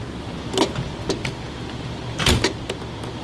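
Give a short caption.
Clicks and knocks of a motorcycle windshield and its metal mounting brackets being handled and fitted at the handlebars.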